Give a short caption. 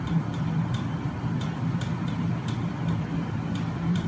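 Homemade magnet-crank machine running, driven by a small DC electric starter motor off a bench power supply: a steady motor hum with light, irregular clicking from the spinning parts.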